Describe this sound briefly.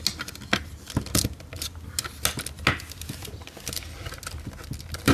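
Irregular sharp clicks and light knocks of plastic Lego bricks being handled and pressed together, about a dozen in all, with a faint rustle between them.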